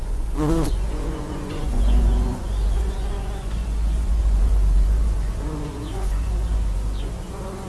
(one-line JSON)
{"title": "alto, bumble bees in a lavender bush", "date": "2009-07-25 00:06:00", "description": "early in the morning, humble bees in a lavender bush\nsoundmap international: social ambiences/ listen to the people in & outdoor topographic field recordings", "latitude": "44.11", "longitude": "8.00", "altitude": "650", "timezone": "Europe/Berlin"}